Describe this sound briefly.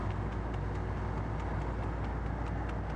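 Steady engine and road rumble of a vehicle driving along a road.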